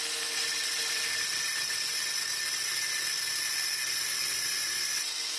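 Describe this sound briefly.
Angle grinder with a thin cut-off disc cutting a lengthwise groove into the thread of an old steel head bolt held in a vise, making a thread-cleaning bolt for the engine block's head-bolt holes. A steady high-pitched whine whose tone shifts a few times as the disc bites into the steel and eases off.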